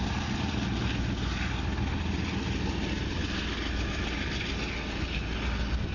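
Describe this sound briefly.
Amtrak GE Genesis P42 diesel locomotive and its train coming down the track: a steady, loud engine drone with rolling rail noise.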